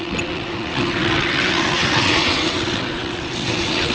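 Motorcycle riding along with a steady engine hum, under wind and road noise that swells in the middle.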